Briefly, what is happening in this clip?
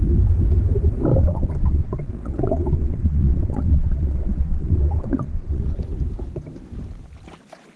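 Water sloshing and splashing around a camera held half-submerged at the river surface beside a landing net: a heavy, churning low rumble with irregular splashy knocks.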